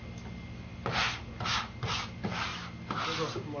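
Scraping strokes across a plastic cutting board, about five in quick succession, clearing off fish scraps after filleting.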